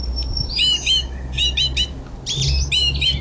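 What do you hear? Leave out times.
Several small songbirds chirping and calling over one another at a feeder.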